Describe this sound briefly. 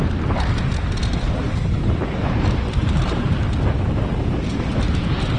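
Enduro motorcycle being ridden, its engine under heavy wind buffeting on the POV camera's microphone, with frequent short clicks and knocks from the bike over rough ground.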